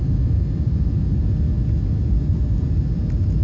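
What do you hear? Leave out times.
Cabin noise of a Ryanair Boeing 737 on its takeoff roll: the jet engines running at high power and the plane rolling down the runway, a steady, deep noise heard from inside over the wing.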